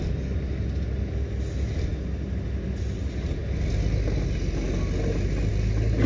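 Heavy diesel engines of a stuck Hyundai tractor-trailer and an excavator pushing it, running steadily under load, growing louder about three and a half seconds in. A brief knock comes near the end.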